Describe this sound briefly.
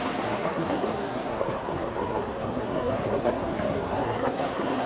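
A double-stack intermodal freight train's container-laden well cars rolling steadily past close by. Their wheels make a continuous loud rumble, with occasional sharp clicks as they pass over the rail joints.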